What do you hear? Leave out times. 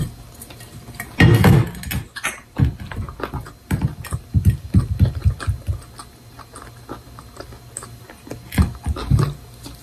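Close-miked mouth sounds, lip smacks and chewing.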